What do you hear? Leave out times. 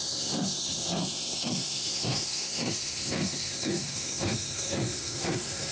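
GWR 5700 class pannier tank steam locomotive No. 7754 pulling away with its train.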